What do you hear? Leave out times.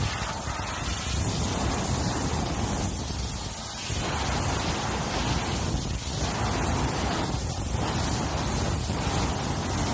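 Compressed-air blow gun hissing steadily as it blows dust off a display panel's surface, the blast growing and easing in strength several times.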